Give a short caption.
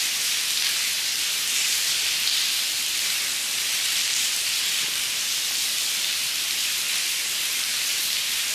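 Rain falling steadily onto the wet stone paving and puddles of a cloister courtyard: an even hiss with no let-up.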